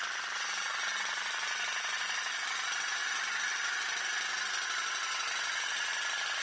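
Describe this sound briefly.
CK No. E tin pop-pop boat's steam engine running under way, a steady, rapid rattling putter that keeps an even pace.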